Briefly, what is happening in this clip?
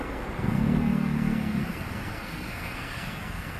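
City road traffic: a car passes.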